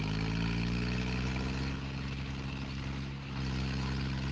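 Tractor diesel engines labouring under heavy load as a John Deere 5050D and a Mahindra pull against each other on a chain. The engine note rises a little at first, then holds steady, with a brief dip about three seconds in.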